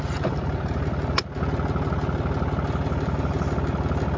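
Tractor engine idling steadily with an even, rapid pulse. A single sharp click or knock about one and a half seconds in.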